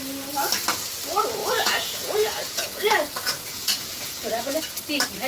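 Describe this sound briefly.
Flat spatula stirring chicken and potato curry in a black metal karahi, with sharp irregular clicks and scrapes of the spatula against the pan over a soft sizzle of the cooking gravy.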